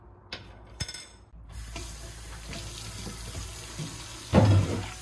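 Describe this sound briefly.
Kitchen tap running into a pot in the sink, filling it with warm water.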